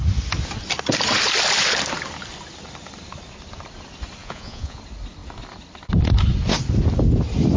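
A channel catfish released back into the water: a short splash about a second in, then a few quiet seconds. About six seconds in, a low wind rumble on the microphone starts abruptly.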